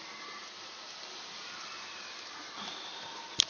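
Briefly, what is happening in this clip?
Sticks of besan (gram-flour) dough deep-frying in hot ghee.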